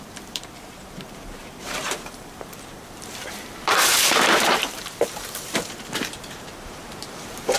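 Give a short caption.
Scrap debris, corrugated tin sheets among it, being cleared and tossed onto a pile.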